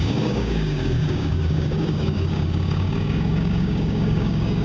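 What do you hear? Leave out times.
Freshly swapped, turbocharged Nissan VQ35HR 3.5-litre V6 idling steadily on its first start.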